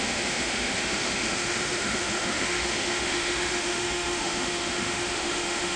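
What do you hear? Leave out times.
Cordless electric dog clipper running with a steady buzz as it shaves off a matted coat.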